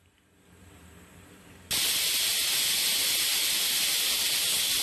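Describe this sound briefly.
Shiv Ganga aluminium pressure cooker whistling.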